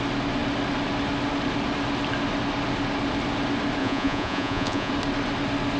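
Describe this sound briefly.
A steady mechanical hum with one constant low tone over a soft hiss, unchanging throughout.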